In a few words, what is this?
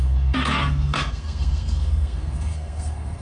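water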